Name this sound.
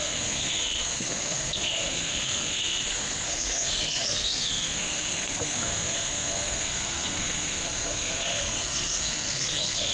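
birds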